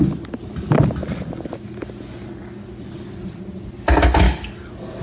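Handling knocks and thumps on a kitchen counter: a thump at the start, a single sharp knock about a second in, then a louder quick cluster of knocks about four seconds in, over low room noise.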